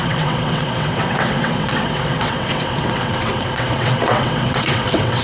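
Gloved hand turning a plastic oil filter housing cap on a BMW inline-six, giving scattered faint clicks and rubbing, with a few sharper clicks near the end. A steady low hum runs underneath.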